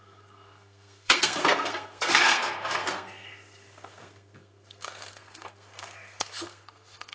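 A metal baking tray and kitchen utensils clattering and scraping. A loud burst of about two seconds starts a second in, followed by a few lighter knocks and clicks.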